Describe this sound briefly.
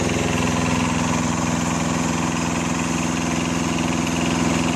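Yanmar Thermo King two-cylinder diesel engine running steadily, freshly started, belt-driving a Honda 4500 W generator head.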